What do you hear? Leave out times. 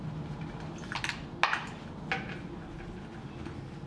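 A metal hand tool clinking against the aluminium cylinder head of a Toyota 2ZR-FAE engine as it is worked down a spark plug well.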